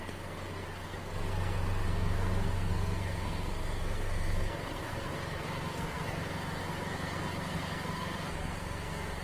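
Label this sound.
car engine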